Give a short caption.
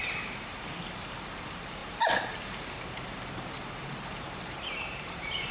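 Steady, high-pitched chorus of insects such as crickets or katydids in summer woodland, with scattered short chirps over it. A few sharp clicks break in.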